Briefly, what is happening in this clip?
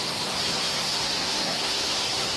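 Steady, unbroken rush of water from an indoor fountain splashing into its basin.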